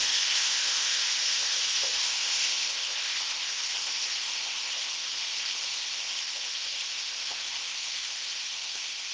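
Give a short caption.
Two whole pigeons frying in hot oil in an aluminium pan, sizzling steadily, with scattered scrapes and clicks of a metal slotted spatula turning them. One louder knock comes late on.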